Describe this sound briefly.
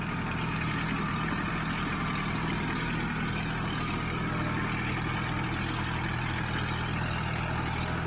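Kubota RT120 diesel engine of a tracked rice-sack carrier converted from a harvester, running steadily as the machine crawls along under load.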